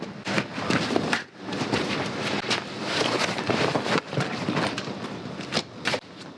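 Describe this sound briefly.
An irregular string of knocks, thuds and rustles as camping bags are handled and car doors or the hatch of a minivan are shut.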